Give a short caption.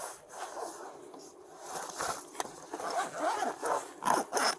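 A soft nylon travel bag being rummaged by hand: clothing rustling and rubbing against the fabric, with scrapes and clicks in irregular strokes.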